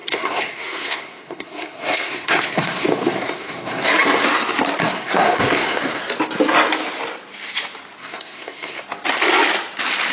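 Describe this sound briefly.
Cardboard box and packing material handled while a brush-cutter trimmer head is unpacked: irregular bursts of crinkling, rustling and tearing.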